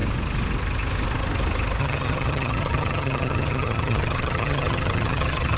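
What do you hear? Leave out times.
Ferguson FE35's 2.3-litre four-cylinder diesel engine running steadily under load as the tractor pulls a two-furrow mounted plough.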